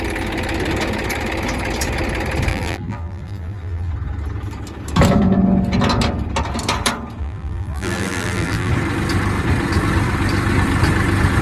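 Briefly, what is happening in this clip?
Tractor engine running steadily.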